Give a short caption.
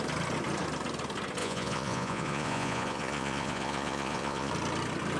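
Escort tractor's diesel engine running steadily as the tractor drives along.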